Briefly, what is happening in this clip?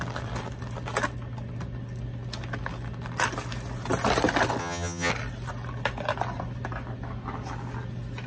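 Plastic packaging crinkling and rustling as it is handled.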